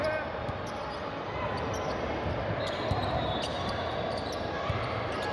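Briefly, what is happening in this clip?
Basketball bouncing on a hardwood gym floor during a game, with players and spectators talking over the echo of a large hall.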